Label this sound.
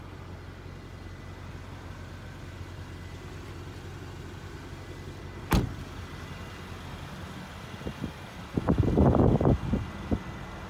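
car engine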